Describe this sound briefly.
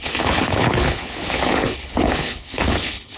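Compacted baking soda squeezed and crumbled between the fingers, giving repeated soft crunching bursts with quiet gaps between them and a few sharper cracks as clumps break.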